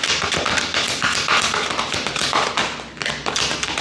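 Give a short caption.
A deck of tarot cards being shuffled by hand: quick, dense flicking and clicking of the cards in three spells with brief pauses between them.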